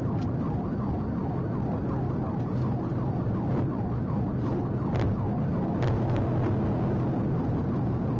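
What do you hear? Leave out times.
Steady loud road, tyre and wind noise of a police patrol car driving at about 110 mph, heard from inside the car.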